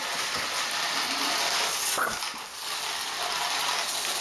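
Small remote-control toy car's electric motor and gears whirring as it drives over floor tiles, with one short dog yip about two seconds in.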